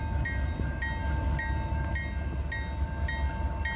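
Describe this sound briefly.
Freight train passing close by at slow speed, led by BC Rail 4642, a GE Dash 9-44CW diesel, with its engines rumbling and a bell dinging rapidly.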